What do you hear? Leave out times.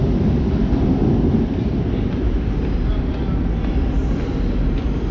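Milan Metro train rumbling through an underground station.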